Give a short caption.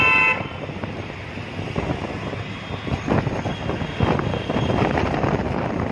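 Road traffic heard from a moving auto-rickshaw: steady engine and road noise.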